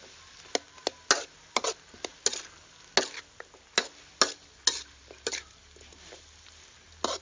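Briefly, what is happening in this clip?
Metal spatula scraping and knocking against a metal wok while pumpkin and egg are stir-fried, over the sizzle of frying.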